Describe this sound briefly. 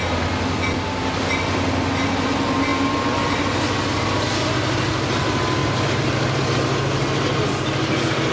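Coaster F40PHM2-C diesel locomotive pulling out and accelerating, its engine running steadily under load.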